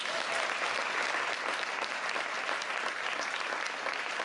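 Crowd of children and adults applauding steadily, many hands clapping.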